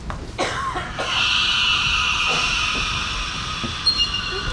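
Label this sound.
sound effect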